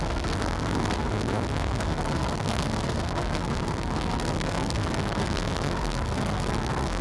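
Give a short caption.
Loud, steady low rumble of wind buffeting the microphone of a camera on a moving road bike, mixed with road noise.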